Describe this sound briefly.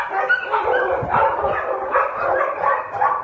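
Dogs barking and yipping almost without a break as they wrestle in play.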